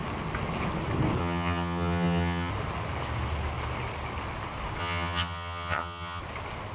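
Low rumble of distant thunder under a steady hiss of wind and rain, with two sharp clicks about half a second apart near the end.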